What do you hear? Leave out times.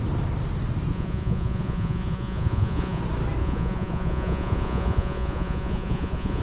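Motorcycle being ridden on city streets: steady engine and road noise with wind on the microphone, and other traffic around it.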